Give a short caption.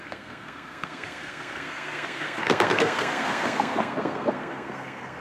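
Low steady rumble of a slow-moving diesel freight train's locomotives.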